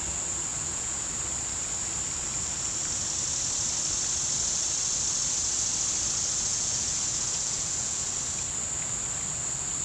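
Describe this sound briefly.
Steady high-pitched drone of insects in the creekside trees.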